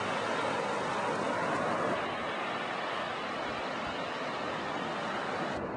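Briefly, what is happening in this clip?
Ocean surf washing on the beach.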